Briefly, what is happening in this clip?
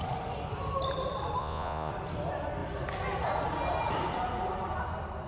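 Badminton rally in an echoing sports hall: rackets strike the shuttlecock in a series of sharp hits, with brief high squeaks from shoes on the court floor.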